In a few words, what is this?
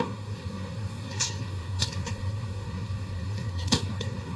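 chopsticks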